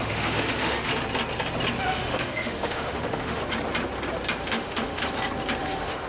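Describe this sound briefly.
Diesel engine of a heavily loaded log truck working hard as it climbs a steep dirt track, its pitch rising and strengthening as it pulls.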